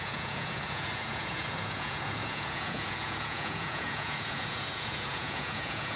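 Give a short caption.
Old Hitachi hydraulic crawler excavator travelling over dirt: its diesel engine runs steadily while the steel crawler tracks give off scattered clanks and knocks.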